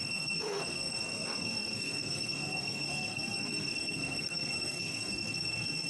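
Steady, high-pitched insect drone from the surrounding forest, holding one even pitch, with two brief noises about a second apart near the start.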